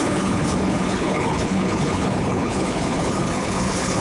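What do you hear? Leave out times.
Comeng electric multiple unit running past along the platform, its motor whine slowly rising in pitch as it gathers speed, with scattered clicks from the wheels on the rails.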